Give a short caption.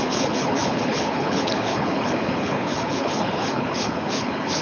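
Small paintbrush dabbing and dragging thick white paint across a canvas: faint scratchy brush strokes in quick succession.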